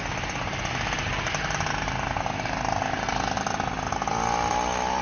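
An engine running with a rapid, even pulse; a steadier droning engine note comes in about three and a half seconds in.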